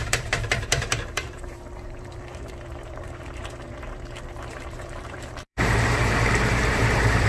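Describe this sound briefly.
Collard greens in their cooking liquid being stirred and turned in a simmering pan with a plastic utensil.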